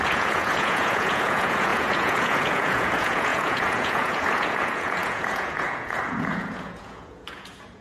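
Audience applauding, steady for about six seconds and then dying away.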